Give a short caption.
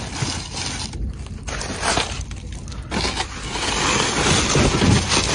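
Paper piñatas with tissue-paper fringe rustling and scraping against each other and the shelf as a gloved hand handles and pushes them into place.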